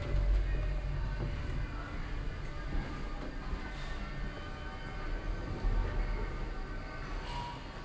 wolfsburg, willy brandt platz, hotel, flur, aufzug, foyer
schritte auf dem hotelflurteppich, holen und fahrt mit dem aufzug, gang aus dem foyer
soundmap:
social ambiences, topographic field recordings